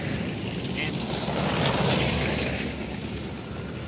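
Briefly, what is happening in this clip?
Small open tracked vehicle driving past on a dirt track: the engine runs steadily under the clatter of tracks and running gear.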